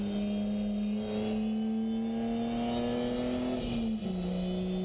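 BMW E30 325is straight-six engine heard from inside the car under load on track, its note climbing steadily, then dropping about four seconds in before holding at a lower pitch.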